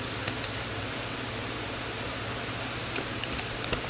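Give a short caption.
A folded paper leaflet crinkling and rustling in the hands as it is unfolded, with scattered crisp crackles, over the steady static-like hiss of a fan.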